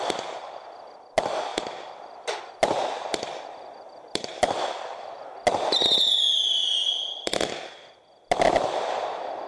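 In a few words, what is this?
fireworks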